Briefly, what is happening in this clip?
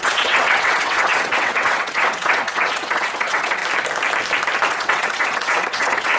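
Audience applauding.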